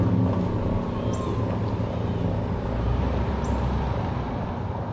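Street traffic: a motor vehicle's engine running close by, a low rumble and hum that eases off after about a second and a half, with a deeper rumble again near the end.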